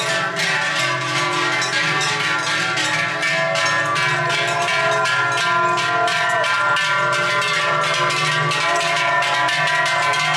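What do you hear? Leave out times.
Large cowbells on a passing herd of cows clanging continuously.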